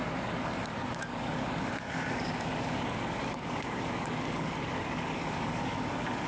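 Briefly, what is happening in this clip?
Fire engine's engine running steadily, a constant low hum with a faint high whine over it, mixed with the rush of the boat fire and a few sharp pops.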